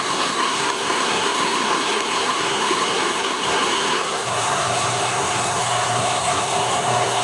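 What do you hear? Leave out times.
Electric stand mixer running steadily, its wire whisk beating egg whites and sugar into meringue in a stainless steel bowl. The motor's tone shifts a few times.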